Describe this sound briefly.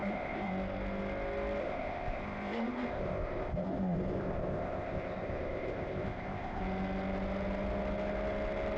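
Fun Cup race car's 1.8-litre petrol engine at racing speed, heard loud from the cockpit.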